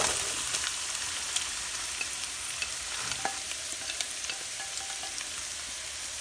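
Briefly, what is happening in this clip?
Crushed ginger and garlic sizzling steadily in hot oil in a nonstick pan.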